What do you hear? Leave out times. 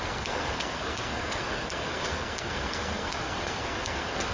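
Sperm whale echolocation clicks on a deep-water hydrophone recording: a regular train of sharp clicks.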